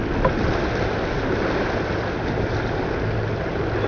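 Steady wind rushing over the microphone, with water rushing along the hull of a sailing yacht under way.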